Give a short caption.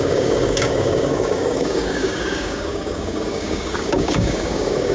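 Gas camp stove burners running steadily under a pot of boiling water, with light clinks of metal utensils against the pans. Late on come two sharp metal knocks, the loudest sounds here, as of a strainer spoon tapped on a pot.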